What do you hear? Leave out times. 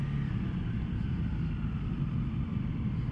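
Triumph Tiger Sport 660's three-cylinder engine running on a slow group ride among other motorcycles, heard as a steady low rumble with faint rising and falling engine whines over it.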